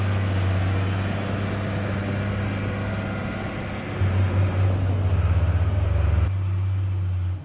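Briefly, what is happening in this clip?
Crawler dozer's diesel engine running as the machine pushes and grades dirt.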